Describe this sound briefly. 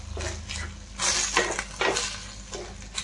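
Wooden spatula stirring paneer cubes and chopped vegetables in a steel kadhai, with irregular short knocks and scrapes against the pan.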